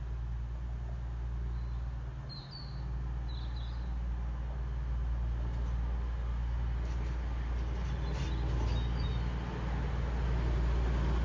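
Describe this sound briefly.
East Midlands Railway Class 222 Meridian diesel multiple unit approaching at speed and passing close.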